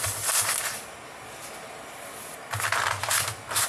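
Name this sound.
food preparation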